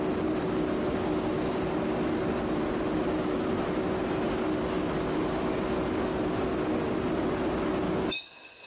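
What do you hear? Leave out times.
Steady rail noise of an EF81 electric locomotive and its train of 205 series cars at the platform.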